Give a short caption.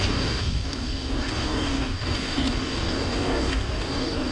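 Yeti SB150 full-suspension mountain bike rolling steadily over dry dirt singletrack: continuous tyre and drivetrain rattle over a low rumble of wind on the microphone.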